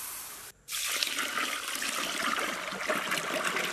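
Dry rice grains pouring into an aluminium pot with a steady hiss; after a brief break just before a second in, water pouring from above into the pot and splashing onto the rice.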